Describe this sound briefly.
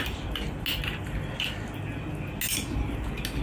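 Metal spoon clicking against a glass jar while pressing lime pieces down, with pickling liquid dripping and pouring from a clay pot into the jar.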